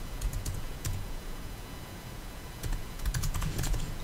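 Typing on a computer keyboard: faint, scattered keystrokes, a few in the first second and a quicker run of keys near the end.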